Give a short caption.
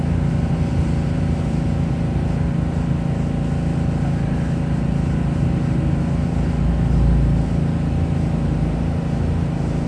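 Steady low mechanical hum holding a constant pitch throughout, from a motor running nearby.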